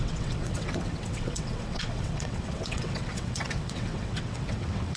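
Dog eating raw food from a glass bowl: scattered wet clicks of licking and chewing, with sharper clicks about two seconds in and near the end.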